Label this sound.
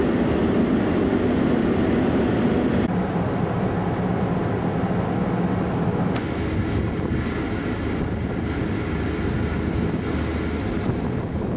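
vehicle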